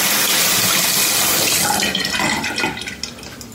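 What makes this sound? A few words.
water tap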